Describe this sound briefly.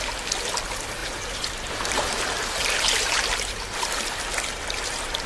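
Water running and trickling steadily, with brief louder splashy surges now and then over a faint low hum.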